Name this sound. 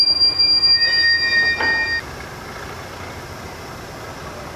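train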